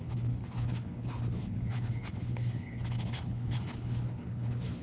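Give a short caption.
Sharpie permanent marker scratching across sketchbook paper in many quick short strokes.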